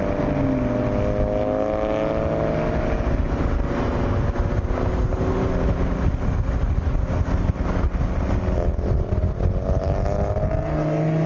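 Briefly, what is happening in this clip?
Car engine accelerating along a curved on-ramp onto a freeway.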